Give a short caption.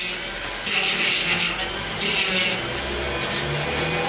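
Carved wooden board being sanded: rasping rubbing strokes.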